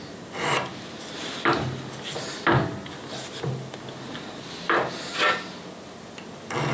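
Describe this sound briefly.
A lathe spins a small steel pin while a Scotch-Brite pad is pressed against it.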